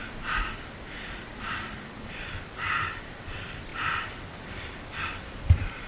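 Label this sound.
breathing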